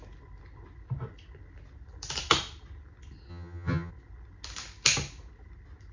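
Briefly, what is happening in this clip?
A handful of sharp, irregular cracks and clicks from eating boiled seafood by hand, such as shells being broken and handled.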